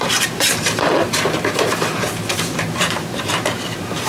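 Light clicks, taps and rubbing of a clear plastic embossing folder and heavy cardstock being handled and closed together, with a sharper tap about a second in.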